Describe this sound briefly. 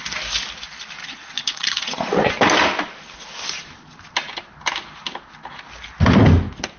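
Hex 8 tool working the oil drain plug on a Porsche 986 Boxster's sump.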